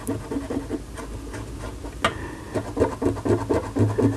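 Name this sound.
cotton swab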